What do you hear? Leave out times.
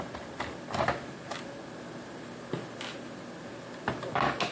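A hand screwdriver working screws out of the plastic base of a Linksys SPA942 VoIP phone.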